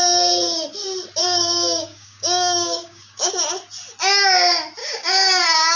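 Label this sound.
toddler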